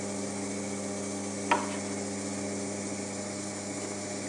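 Pillar drill motor running steadily with an 8mm bit in the chuck, giving an even hum; a single short click about one and a half seconds in.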